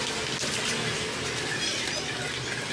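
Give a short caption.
Soil mix being handled and poured from a plastic basin into a plant pot, with scattered light clicks.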